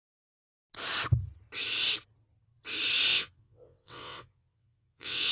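Barn owlets hissing: five rasping hisses of about half a second each, the begging 'snore' of nestlings calling for food. A dull thump comes about a second in.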